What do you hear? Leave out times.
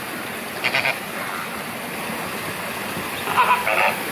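A flock of flamingos honking.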